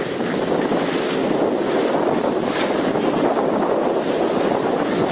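Steady wind noise buffeting the microphone of a camera carried by a moving skier.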